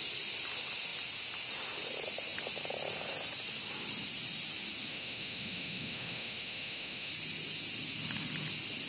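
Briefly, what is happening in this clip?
Steady, high-pitched chorus of summer insects, buzzing without a break.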